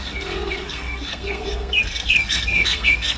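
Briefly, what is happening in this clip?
Swamp wildlife.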